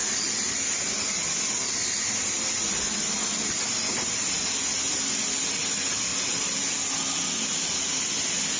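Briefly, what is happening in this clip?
Deckel Maho DMG 50Evo five-axis machining center running: a loud, steady machine hiss and whir, strongest in a high hiss.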